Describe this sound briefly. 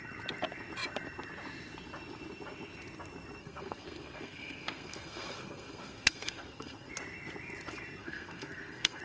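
A spoon clicking and scraping against a bowl as a vegetable salad is tossed and mixed with seasoning, in light irregular clicks.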